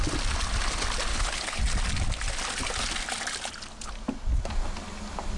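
Water splashing and trickling, with many small clicks and droplets in it; it eases off about three and a half seconds in.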